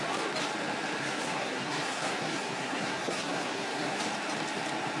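Steady background noise with a few light clicks and knocks scattered through it.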